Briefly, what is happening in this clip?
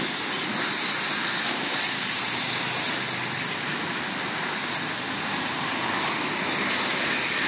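Road traffic: motorbikes and cars passing on a street, a steady hum of engines and tyres that swells briefly as a vehicle goes by.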